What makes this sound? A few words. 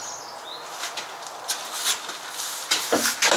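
handling noise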